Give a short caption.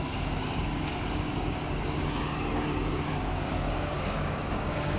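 A 90 hp Sonalika tractor's diesel engine runs under steady load, powering a DEP Celikel two-row silage harvester that chops the standing crop and blows it out through its spout. It is a continuous mechanical drone with a steady hum, growing gradually louder.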